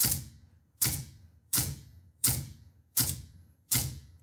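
Hitachi NV45AB2 pneumatic coil roofing nailer firing into a wooden block six times in steady succession, about one sharp crack every 0.7 seconds. It fires on every pull after a rebuild with new O-rings: the nailer is no longer skipping.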